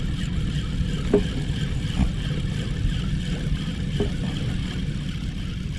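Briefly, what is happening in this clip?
Spinning reel being cranked while a hooked fish is reeled in, with a few faint clicks, under a steady rushing noise of water and wind around a small boat.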